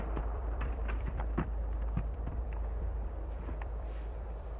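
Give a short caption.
Hooves of a saddled two-year-old horse on dirt and rock as it scrambles up and over a rocky mound, irregular knocks and thuds with scuffing footsteps.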